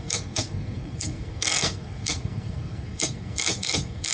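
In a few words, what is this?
relay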